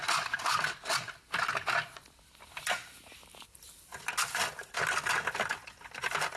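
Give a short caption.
Clay-style poker chips clacking against each other and the clear plastic tubes of a Matsui chip rack as the chips and racks are handled, with the rack giving a slight rattle.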